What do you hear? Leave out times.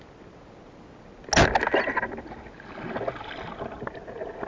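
Underwater knocks and clatter from a speargun and the diver's gear.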